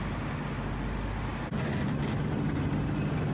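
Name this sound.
engine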